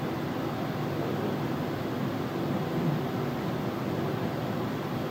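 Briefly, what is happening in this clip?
Steady whirring hiss of a fan or air handling, with a faint steady hum and no change throughout.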